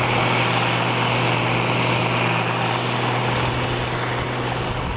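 International 5088 tractor's diesel engine running steadily under load, driving a New Holland FP230 forage harvester, with a broad rushing noise from the chopper blowing soybean straw into the forage wagon. The sound slowly grows fainter.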